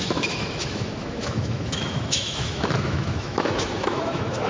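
Tennis rally: a ball struck back and forth by racquets, with sharp hits about a second apart, the loudest near the end. Crowd applause starts just before the end as the point is won on a volley.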